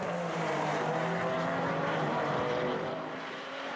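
Two Cadillac ATS-Vs' twin-turbo V6 engines at full throttle on a drag-strip pass, the sound fading as they pull away down the track about three seconds in.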